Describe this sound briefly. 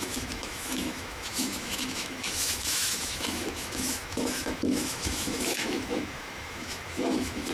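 A sheet of printer paper being folded and creased by hand.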